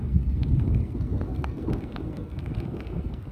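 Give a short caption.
Thunderstorm rain falling hard, with many sharp ticks of drops striking close by over a constant low rumble.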